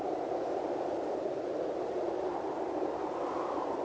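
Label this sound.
wind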